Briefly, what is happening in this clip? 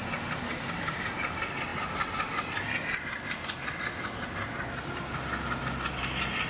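MLW diesel-electric locomotive hauling a freight train away.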